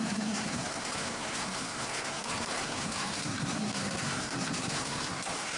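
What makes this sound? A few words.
thunder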